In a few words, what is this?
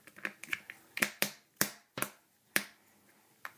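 plastic capsule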